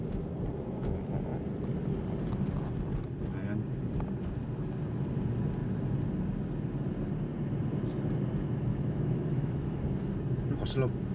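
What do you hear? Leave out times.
Steady road and engine noise of a moving car, heard inside the cabin as a constant low rumble.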